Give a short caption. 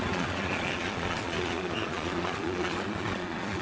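A long freight train of loaded timber wagons rolling past close by as it departs behind an Infranord MZ diesel locomotive: steady rumble and clatter of wagon wheels on the rails, with a faint intermittent squeal.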